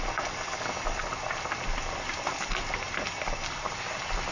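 Pot of chili and bell-pepper sauce boiling on the stove, a steady bubbling hiss with scattered small pops of bursting bubbles.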